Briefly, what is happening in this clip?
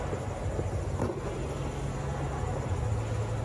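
Steady low rumble of a running package conveyor and warehouse machinery, with a few sharp knocks as cardboard boxes are tossed onto the conveyor and metal cage carts are handled.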